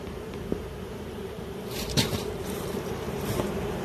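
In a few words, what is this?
honey bees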